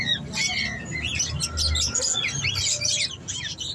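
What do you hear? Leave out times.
A flock of caged lovebirds and budgerigars chirping and chattering densely, many high calls overlapping.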